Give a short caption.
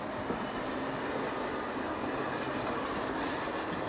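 Electric-hauled passenger train rolling past on curved station track: the wheels clack over rail joints and points, with short bursts of squeal from the flanges.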